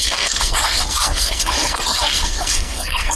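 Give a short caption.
A person chewing crunchy food close to the microphone, with dense, irregular crisp crackles of it breaking between the teeth.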